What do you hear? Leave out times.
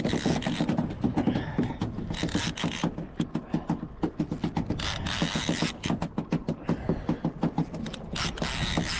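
A fishing reel clicking rapidly and almost without a break as it works under the load of a hooked fish on a bent rod.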